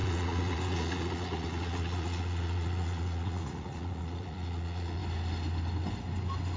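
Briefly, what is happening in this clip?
Bulldozer's heavy diesel engine running steadily, its low note dropping and picking up again several times as the machine works.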